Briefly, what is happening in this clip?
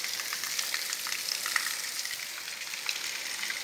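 Heavy rain falling steadily, an even hiss.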